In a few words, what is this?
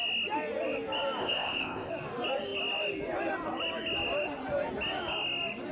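whistle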